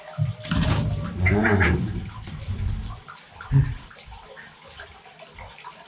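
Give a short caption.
Low, indistinct speech in short bursts, with intermittent sharp knocks and rattles of a wire bird cage being handled.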